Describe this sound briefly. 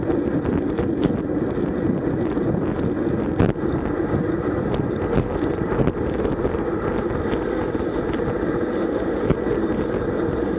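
Wind rushing over a bike-mounted camera's microphone during a fast road-bike ride, with scattered sharp clicks throughout.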